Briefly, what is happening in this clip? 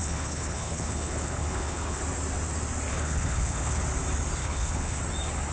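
A steady, high-pitched chorus of insects shrilling without a break, over a steady low rumble.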